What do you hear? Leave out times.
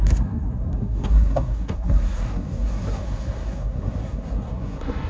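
Cabin sounds of a Honda Step WGN e:HEV as its power button is pressed and the hybrid system switches on to READY: several short clicks and a few faint tones over a steady low rumble.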